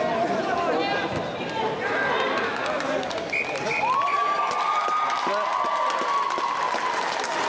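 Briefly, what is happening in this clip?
Sideline crowd talking and cheering.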